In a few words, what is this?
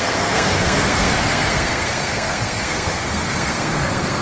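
ocean surf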